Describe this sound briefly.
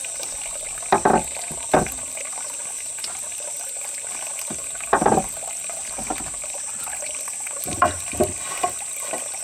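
Hammer blows on wooden poles.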